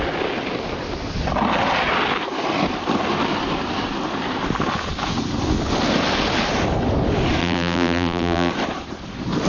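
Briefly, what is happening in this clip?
Wind buffeting the microphone of a camera carried down a groomed slope, mixed with the scrape of snowboard edges over packed snow, swelling and easing with each turn.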